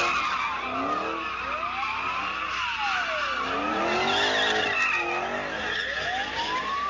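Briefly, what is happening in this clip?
A police siren wailing.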